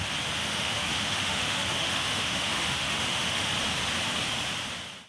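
Muddy floodwater pouring over a river weir: a steady, loud rush of falling water that fades out near the end.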